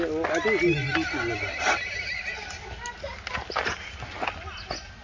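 A horse whinnies for about two seconds, its wavering call dropping in pitch at the end. Scattered light knocks follow, like hooves shifting on dry ground.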